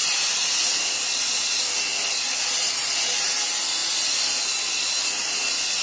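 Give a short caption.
Electric car polisher running steadily as it buffs car paint: a steady high whine over a hiss.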